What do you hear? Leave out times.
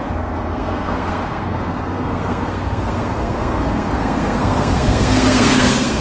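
Road traffic on a city bridge.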